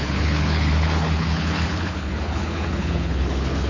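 Heavy armoured military patrol vehicles driving in convoy: a steady, deep engine drone with the rush of tyres on a dusty dirt track.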